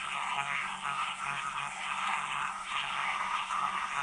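Steady hiss of air and water churning in a plasma table's water bed under the parked torch, over a faint steady low hum.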